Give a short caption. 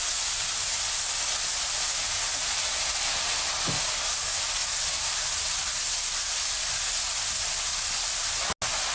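Hot oil and ground spice masala sizzling hard and steadily in a wok: water has just been splashed into the frying chillies and spices. The hiss eases only slightly.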